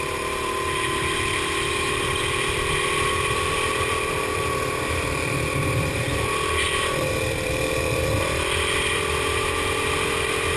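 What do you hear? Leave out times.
Go-kart engine running hard under load, heard from aboard the kart.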